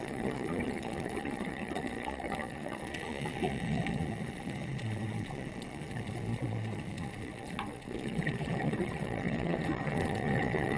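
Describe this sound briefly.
Underwater ambience heard through a camera's waterproof housing: a steady water hiss and gurgle that swells and fades slowly.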